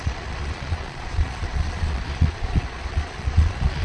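Low, irregular soft thumps and rumble from handling as hands work a crochet hook through red yarn, with a faint steady hiss behind.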